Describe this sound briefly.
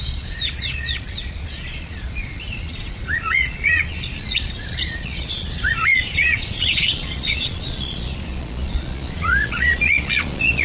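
Songbirds singing.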